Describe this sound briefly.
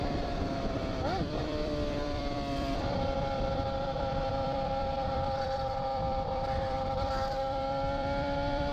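BMW sport bike's engine running at road speed, its pitch climbing slowly and dropping at several gear changes, under heavy wind rush; the bike is still on its old exhaust.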